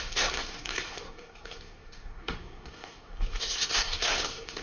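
Plastic trading-card pack wrappers crinkling as the packs are handled and opened, in two bouts: one at the start and a longer one about three and a half seconds in.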